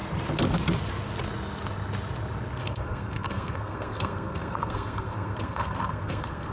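Steady low engine hum, with scattered clicks and knocks and one louder knock about half a second in.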